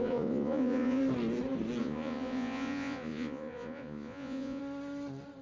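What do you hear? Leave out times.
Traxxas Slash 2WD electric RC truck's motor whining.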